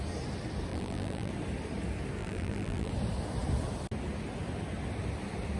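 Steady rush of a mountain river flowing over rocks, with a momentary dropout in the sound a little past halfway.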